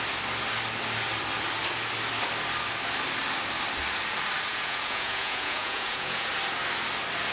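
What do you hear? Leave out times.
Steady engine-like running noise, a continuous hum and hiss with no clear beat or change.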